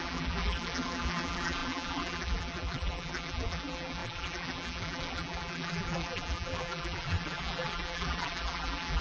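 Water from many fountain jets spraying and splashing steadily into a large pool.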